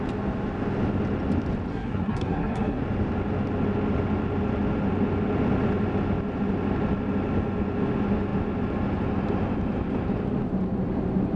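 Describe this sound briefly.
Steady road noise heard from inside the cab of a Ford F350 with a 7.3 Powerstroke diesel, cruising at just under 60 mph on Mickey Thompson Deegan 38 mud tires. It is an even hum from the aggressive tread, with the diesel running underneath and wind coming in through the half-open side window.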